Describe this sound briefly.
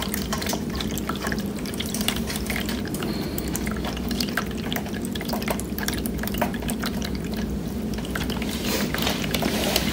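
Cat Mate pet fountain running: water trickling and dripping down its spout into the lower bowl over the steady low hum of its mains-powered pump.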